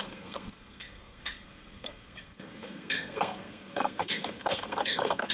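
A spoon or spatula clicking and scraping against a stainless steel pot while stirring crumbled sausage as it browns. The taps are irregular, a few at first and then a quick run of them over the last two seconds or so.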